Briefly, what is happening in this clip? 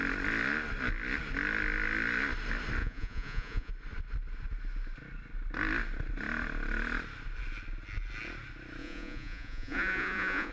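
2020 KTM 350 XC-F four-stroke single-cylinder dirt bike engine under hard riding, its pitch rising and falling again and again as the throttle is opened and shut off. Clattering and scraping run underneath.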